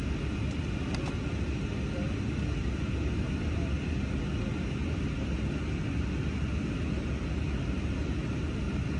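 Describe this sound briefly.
Steady, deep rumble of an airliner cabin on descent: engine and airflow noise heard from inside the cabin.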